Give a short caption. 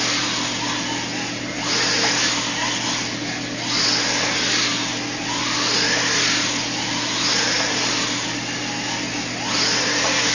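1RC Racing 1/18-scale electric RC car lapping a small track.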